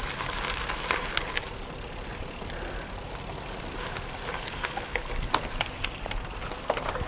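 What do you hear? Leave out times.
Bicycle riding along a road: a faint steady rush of tyre and wind noise with scattered small irregular clicks and ticks.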